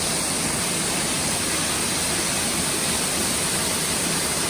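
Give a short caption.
Waterfall and rocky creek: a steady rush of falling and flowing water.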